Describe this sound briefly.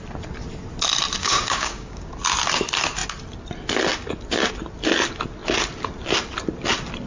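A person biting and chewing something crunchy.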